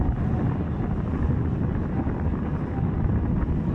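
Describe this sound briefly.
Boat engine running steadily with a low drone, mixed with wind buffeting the microphone.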